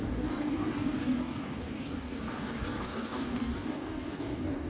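Wooden roller coaster train running along its wooden track, a steady rumble with a low hum that fades near the end.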